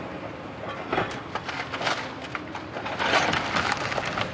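Caterpillar 329 excavator's demolition grapple tearing apart a flat roof: wooden roof boards splintering and cracking in a string of sharp snaps, with a loud crunching burst about three seconds in. The excavator's diesel engine runs steadily underneath.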